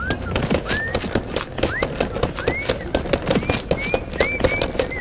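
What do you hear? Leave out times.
Horse hooves clip-clopping in a steady trot.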